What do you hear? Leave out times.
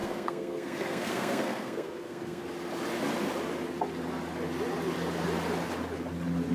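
Aeolian (wind) harp strings sounding in the wind off the bay: several overlapping steady tones over wind and water noise.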